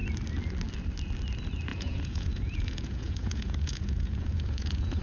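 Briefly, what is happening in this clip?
Burning welcome mat crackling, with many sharp snaps and pops scattered throughout over a steady low rumble of the flames.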